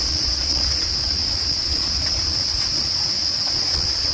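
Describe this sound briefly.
Crickets trilling in a steady, unbroken high chorus, with a low rumble underneath.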